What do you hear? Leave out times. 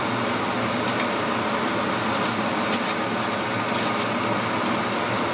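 Hot oil sizzling steadily as dough sticks deep-fry in a wok, with a steady hum underneath and a few light clicks of tongs against the wok and rack.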